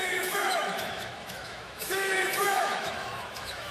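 Basketball dribbled on a hardwood court over steady arena crowd noise. Two held tones, each about a second long, sound near the start and about two seconds in.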